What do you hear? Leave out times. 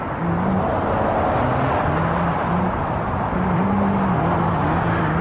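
Steady outdoor street noise: a continuous rumble and hiss of traffic, with a low humming tone that shifts pitch in steps.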